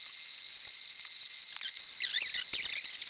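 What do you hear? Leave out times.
MakerBot Replicator 2 3D printer running a print: its stepper motors drive the extruder head in fast, high-pitched chirps and whirs over a faint steady high tone.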